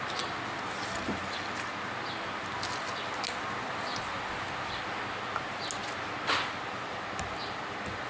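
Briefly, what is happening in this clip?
Scattered sharp clicks and light taps of an Isuzu 4JA1 piston and its pin being handled and worked apart by hand, over a steady faint hiss.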